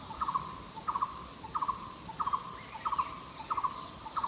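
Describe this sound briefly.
Steady high-pitched drone of insects.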